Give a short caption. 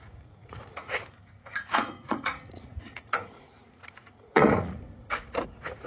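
Steel brush guard pins and a hood latch on a Hummer H1 being handled: a string of light metallic clinks and rattles.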